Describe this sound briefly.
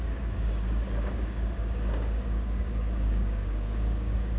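Hydraulic excavator's diesel engine running steadily under load while a Volvo EC210D digs and swings.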